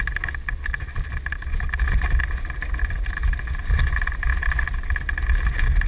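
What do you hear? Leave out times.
Mountain bike ridden fast down a forest trail, heard from a camera mounted on the bike: wind rumbles on the microphone under constant rattling and frequent knocks as the bike runs over bumps and roots.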